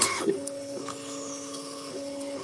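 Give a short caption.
Original Prusa i3 3D printer running a print.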